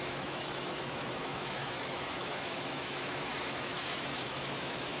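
Haas VF-5B/40 CNC vertical machining center with its Midaco pallet changer running, shuttling a fixtured pallet into the machine: a steady mechanical noise with a constant low hum.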